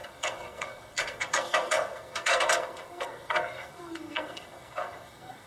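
Irregular small metal clicks and scrapes: a screw and washer knocking and rubbing against a steel bracket as fingers work the screw up into its hole.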